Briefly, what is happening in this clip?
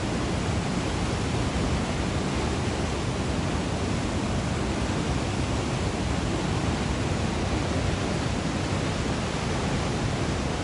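Steady, even roar of rushing floodwater, with no separate splashes or knocks.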